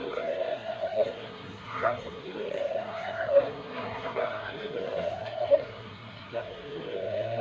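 Caged ringneck doves (Barbary doves) cooing: four rolling coos about two seconds apart, each climbing in pitch and dropping off at its end. A steady low hum runs underneath, with a few faint higher chirps between the coos.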